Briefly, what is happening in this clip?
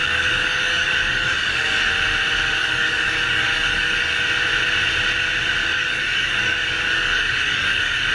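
Derbi Senda 50cc two-stroke engine pulling along at road speed.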